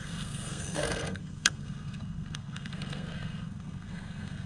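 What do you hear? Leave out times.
A boat motor running steadily with a low hum.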